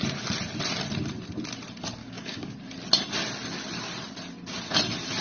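Thin plastic bags crinkling and rustling as they are handled, with sharper crackles about two and a half seconds in and again about four and a half seconds in.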